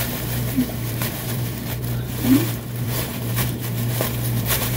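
Thin plastic shopping bag rustling faintly, with a few soft crinkles as hands dig through it, over a steady low hum.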